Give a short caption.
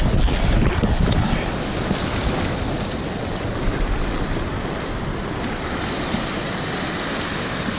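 Ocean surf washing and foaming in the shallows, with wind buffeting the microphone in gusts.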